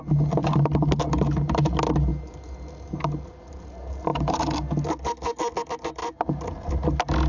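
Clanks, rattles and scrapes of a knobby tire and wheel being handled and fitted onto a side-by-side's front hub, in two busy stretches with a quieter spell between, over a steady low hum.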